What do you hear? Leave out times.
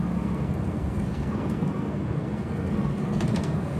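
Steady ride noise inside a moving vehicle: a low engine hum and road rumble.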